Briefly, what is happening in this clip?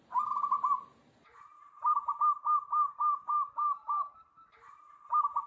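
Zebra doves (perkutut) singing.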